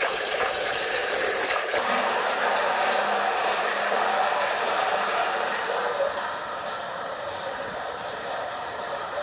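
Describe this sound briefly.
Steady hiss of steam from a 1916 Ransomes, Sims & Jefferies traction engine under steam.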